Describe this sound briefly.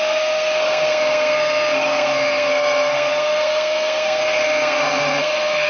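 Parts of a rusty ball bearing clinking and knocking against a steel anvil as they are handled: a dozen or so sharp, spaced-out metallic clinks.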